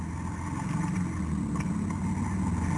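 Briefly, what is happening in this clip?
ATV (quad) engine running.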